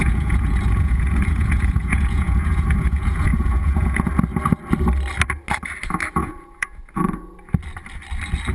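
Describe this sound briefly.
Wind rushing over an action camera's microphone as a mountain bike runs fast down a dirt trail.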